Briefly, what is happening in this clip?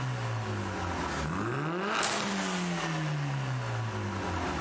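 Mercedes-AMG CLA45S's turbocharged 2.0-litre four-cylinder, fitted with catless downpipes and a valved catback exhaust, free-revving while stationary.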